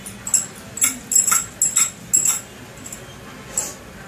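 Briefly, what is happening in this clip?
Wooden rolling pin working a stuffed paratha on a wooden board.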